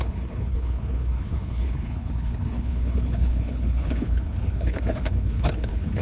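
Low, steady rumble of a car's engine idling, heard inside the cabin, with a few light clicks and knocks as the phone is moved around.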